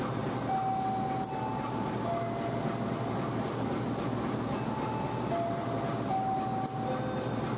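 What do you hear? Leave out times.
CC 201 diesel-electric locomotive and its train coaches running steadily as it pulls slowly into the station. A simple repeating tune of short notes plays over the train noise.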